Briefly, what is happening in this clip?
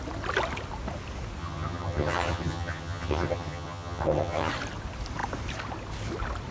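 Canoe being paddled through still floodwater: irregular paddle dips and splashes with dripping water, and scattered small knocks and a few low thuds.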